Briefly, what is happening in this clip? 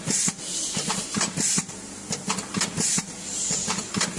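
O-ring assembly machine running: a rapid, irregular clatter of clicks and knocks from its mechanism over a steady hum and a faint high whine.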